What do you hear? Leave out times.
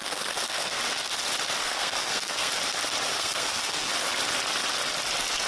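Curry sauce boiling hard in a cast-iron wok, a steady bubbling fizz with fine crackles.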